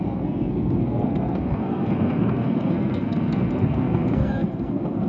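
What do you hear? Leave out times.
Narrow-gauge passenger carriage running along the track, heard from aboard: a steady rumble of wheels on rail.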